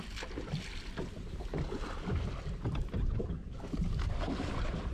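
Wind buffeting the microphone over water lapping against a boat's hull, with a low steady rumble and a few short knocks.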